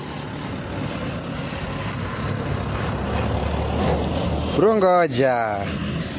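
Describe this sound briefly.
A light box-body lorry drives close past on a dirt road.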